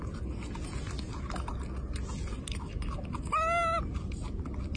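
A baby macaque gives one short, high squeak about three and a half seconds in, over steady low background noise with faint scattered clicks.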